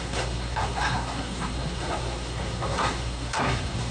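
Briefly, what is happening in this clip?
Scattered light clicks and taps of hand work on metal parts in a car's engine bay.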